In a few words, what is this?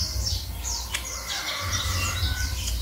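birds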